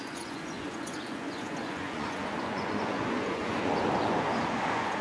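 A vehicle passing on the nearby road: a steady rush of traffic noise that swells to its loudest about three and a half seconds in and then eases a little.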